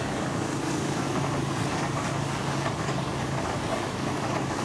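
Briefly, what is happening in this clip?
Vintage electric streetcar running along street rails, wheels and running gear giving a steady rolling noise.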